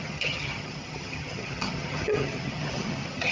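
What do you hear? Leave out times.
A long metal spoon stirring and scraping noodles in a large metal wok.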